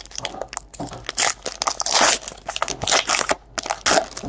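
A foil trading-card pack wrapper being torn open and crinkled by hand: an irregular run of crinkling rips and crunches, with several louder tears.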